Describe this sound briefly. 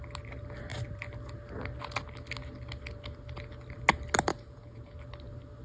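Tabby cat crunching dry kibble from a stainless steel bowl: quiet, irregular crunching and clicking, with a few louder crunches.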